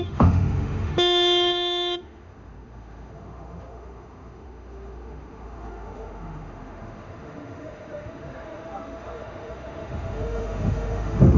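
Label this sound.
tractor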